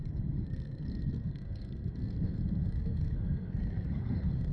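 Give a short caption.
Steady low rumble of engine and road noise from a vehicle driving along a city road.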